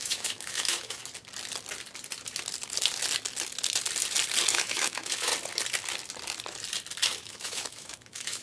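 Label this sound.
card pack wrapper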